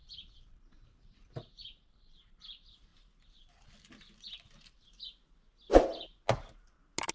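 A small bird chirping repeatedly, short high calls about once or twice a second. A few sharp knocks and clicks come in the last two seconds, the loudest about five and a half seconds in.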